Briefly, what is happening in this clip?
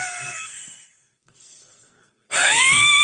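A man laughing hard in two long, high-pitched peals.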